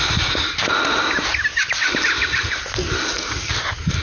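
Bare-nosed wombat cropping and chewing grass close by: a scatter of short, crisp tearing and crunching clicks, with a quick run of high little clicks around the middle.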